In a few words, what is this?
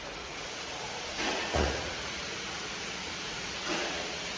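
workshop ambience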